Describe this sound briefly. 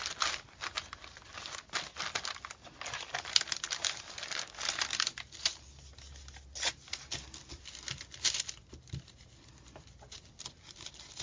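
Paper torn by hand and rustled in short, irregular spells as scraps are handled and smoothed onto notebook pages. A few sharp clicks and taps are scattered through it.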